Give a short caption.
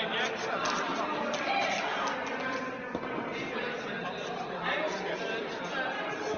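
Indistinct voices chattering in a large, echoing hall, with a few sharp knocks of a cricket ball.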